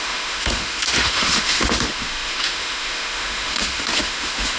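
Irregular knocks and snaps of dry sticks and brush being handled and set in place, a handful of separate hits over a steady outdoor hiss.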